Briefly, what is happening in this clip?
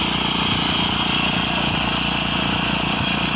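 Concrete plate vibrator's small engine running steadily as the plate is worked over freshly poured slab concrete, compacting it.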